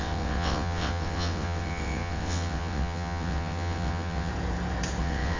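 Diesel-electric locomotive engine running with a steady deep hum as the locomotive closes up to the ore wagon to couple, with scattered light clicks and knocks.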